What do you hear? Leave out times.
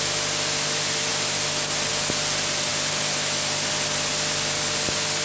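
Steady hiss with a low mains hum and a few faint steady tones under it, unchanging throughout: the noise floor of an old analog videotape's blank audio track.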